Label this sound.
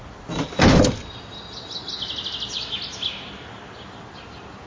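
thunk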